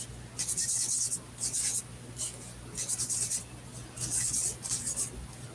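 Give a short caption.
Paintbrush mixing acrylic paint on a palette.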